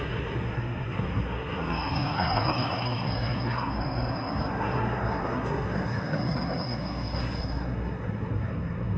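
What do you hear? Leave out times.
Street traffic noise.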